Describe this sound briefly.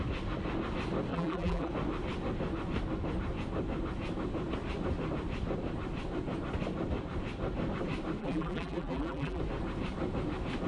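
Steam train hauled by a GWR small Prairie 2-6-2T tank engine running steadily along the line. There is a continuous rumble with a constant rapid clicking of wheels over the rails, and no whistle.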